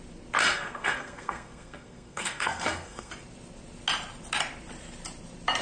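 Clicks and knocks of 3D-printed plastic forming plugs and a fixture being handled and set into a manual arbor press. Single sharp knocks at irregular intervals, with the loudest about half a second in and a quick run of several clicks around two and a half seconds in.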